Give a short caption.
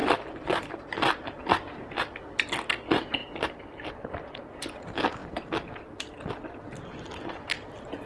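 Close-miked chewing of a mouthful of food: many irregular wet mouth clicks and smacks, with a brief low rumble late on.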